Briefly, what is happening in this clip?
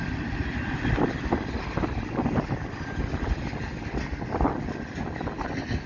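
Double-stack intermodal well cars rolling past: a steady rumble of steel wheels on rail, with an occasional sharp knock as wheels cross rail joints.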